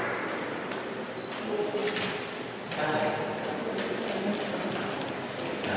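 Indistinct talk of several people in the background, with a short cluster of sharp clicks about one and a half seconds in.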